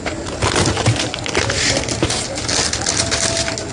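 Plastic packaging crinkling and rustling as a hand rummages among items in a cardboard box, a run of irregular crackles and light clicks.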